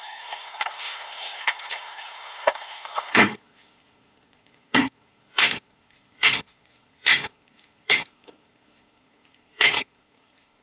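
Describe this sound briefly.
A handheld corner-rounder punch clicks sharply as it trims card corners.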